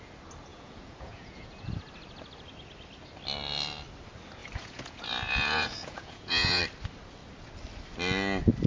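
Cow mooing in four short calls, the calls a cow makes to her newborn calf just after calving.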